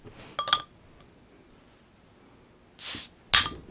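A plastic-and-steel bottle opener handled against a glass soda bottle's metal crown cap: a few faint clicks, a short hiss at about three seconds, then one sharp click.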